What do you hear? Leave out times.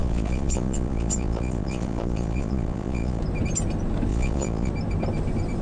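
Lexus GX460 driving over rutted beach sand, heard from inside the cabin: a steady low engine and road rumble with frequent small clicks and rattles.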